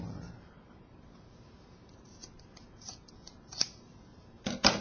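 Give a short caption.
Scissors snipping through fabric: a few scattered sharp clicks.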